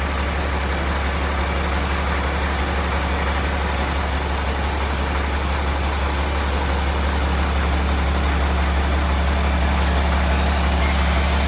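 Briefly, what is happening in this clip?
The crane truck's diesel engine runs steadily at a low hum while it powers the boom crane.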